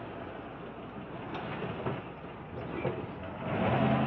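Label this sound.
vehicle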